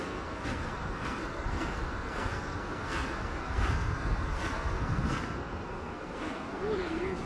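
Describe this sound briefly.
Steady rushing of water pouring over a river spillway.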